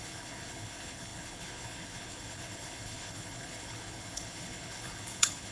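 Heat pump air handler's blower running with a steady low hum, and a single sharp relay click about five and a half seconds in as the emergency backup strip heat is called on.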